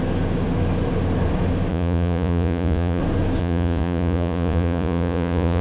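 Mercedes-Benz O 530 Citaro city bus engine running steadily with an even low hum, its pitch level throughout, with a few faint high ticks or rattles.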